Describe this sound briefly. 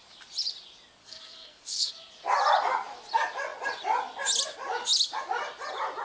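House sparrows at a nest box.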